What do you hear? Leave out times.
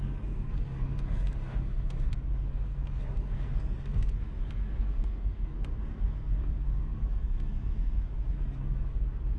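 Toyota 4Runner driving slowly over a rutted dirt trail: a steady low engine drone, with scattered sharp ticks and knocks from the rough ground.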